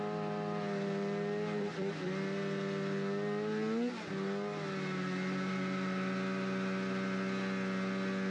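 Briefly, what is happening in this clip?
Two-stroke snowmobile engine running at steady high revs, its pitch dipping and climbing back several times as the throttle is eased and reopened.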